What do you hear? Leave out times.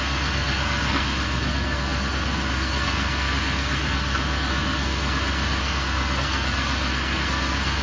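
Gas engine of a Woodland Mills HM130 bandsaw sawmill idling steadily.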